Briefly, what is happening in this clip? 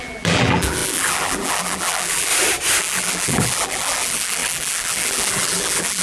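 Hands sweeping and rubbing across a sheet of kraft-backed oak veneer, pressing it down onto a glued panel.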